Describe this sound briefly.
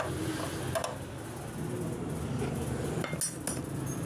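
A few sharp metallic clicks and clinks of a steel hand tool working the bolts of a motorcycle's front brake caliper, over a steady low hum.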